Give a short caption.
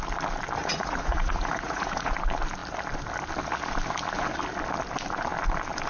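A thick coconut-milk stew with shrimp, string beans and squash bubbling at a steady simmer in a pan, with a constant crackle of small popping bubbles.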